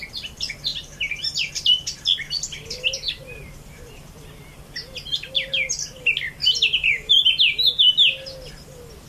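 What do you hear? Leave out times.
Eurasian blackbird nestlings begging.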